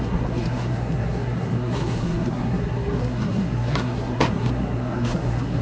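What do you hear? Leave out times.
Steady low hum inside a stationary Series 500 Shinkansen car at the platform, from the train's onboard equipment, with a few faint clicks.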